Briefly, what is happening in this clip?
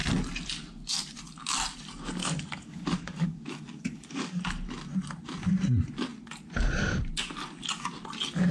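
A person chewing satay close to the microphone: irregular wet, crunchy chewing and lip-smacking sounds, over a low steady hum.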